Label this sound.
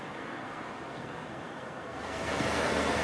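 diesel locomotive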